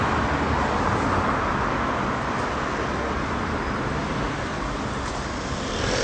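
Steady city street traffic noise. Near the end a vehicle's engine note comes in and starts to rise.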